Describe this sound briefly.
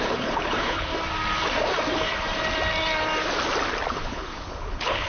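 Small waves lapping and washing on a shallow pebbly lakeshore.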